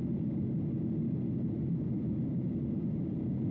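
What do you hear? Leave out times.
Cabin noise of a Boeing 737-800 climbing after take-off, heard from a window seat over the wing: a steady, even low rumble of its CFM56 turbofans and the rushing air.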